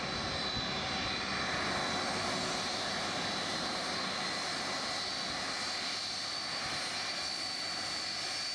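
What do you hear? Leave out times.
A Boeing 757-200 airliner's two jet engines at high takeoff power.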